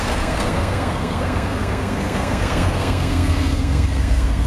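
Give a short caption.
Evening road traffic: cars, taxis and motor scooters passing and idling, a continuous low engine rumble with tyre noise on a wet road.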